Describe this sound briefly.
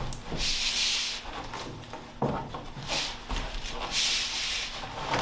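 Wooden knocks and thumps as a heavy door slab and lumber are set down and shifted on a wooden frame over a plank floor, with footsteps on the slab.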